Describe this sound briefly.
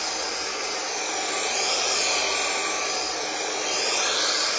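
Handheld hair dryer blowing at a steady rush, blow-drying long curly hair, swelling and dipping slightly in loudness as it is moved around the head.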